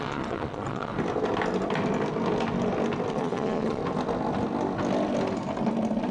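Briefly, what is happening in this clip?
Small electric motor and gearing of an O gauge model locomotive whirring as it runs over the rails, in three stretches.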